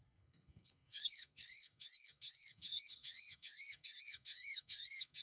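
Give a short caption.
Female olive-backed sunbird calling to draw males.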